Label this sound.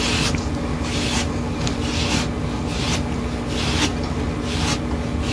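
shedding tool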